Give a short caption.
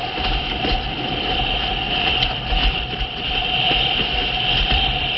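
Windsurf board planing fast over chop: wind buffeting the microphone and water rushing and slapping under the hull, with many small irregular knocks. A steady whistle runs through it.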